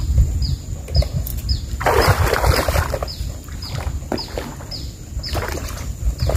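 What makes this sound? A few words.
animal call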